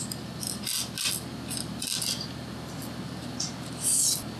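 Small metal screws and brass standoffs clicking against each other and the tabletop as they are handled, with a short rustle near the end.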